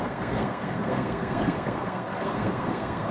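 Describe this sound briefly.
Steady road and tyre noise with engine drone, heard inside a car's cabin at motorway speed.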